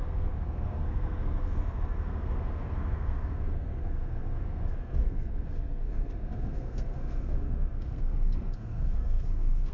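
Large truck's diesel engine and cab noise heard from inside the cab while it moves at low speed: a steady low rumble. The sound breaks off for a moment near the end.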